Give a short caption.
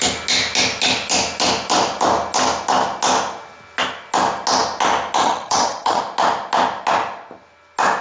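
Rapid knocking as an axe is hung: the steel head is seated on its wooden handle and the wedge is driven into the handle's top.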